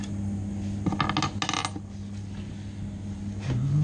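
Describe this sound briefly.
Quick small metallic clicks and clinks of a close-coupling bolt and nut being worked loose under a toilet cistern, over a steady low hum.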